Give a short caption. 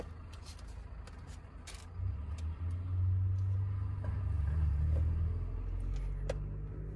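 Scattered light clicks and knocks of kitchen utensils and food being handled during smoothie prep.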